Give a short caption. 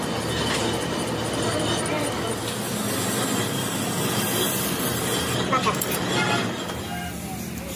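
Metal lathe running with a truck rear axle shaft spinning in it, the tool bit cutting the steel shaft and, for a stretch mid-way, a hand file held against the turning shaft.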